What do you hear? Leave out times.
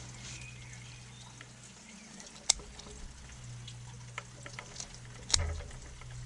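Poultry shears cutting up a whole roast chicken: a few sharp snips and crunches through skin and bone.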